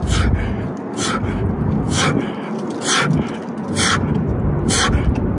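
A man breathing hard through push-up reps, with a short, sharp exhale about once a second, six in all, close to the microphone.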